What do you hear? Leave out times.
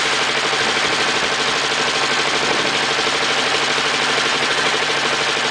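1957 Lister FR2 two-cylinder diesel engine cranked on its 12-volt electric starter.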